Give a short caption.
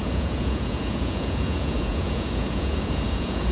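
A train rolling through a station, with a steady low rumble and a high, thin squeal from the wheels on the rails.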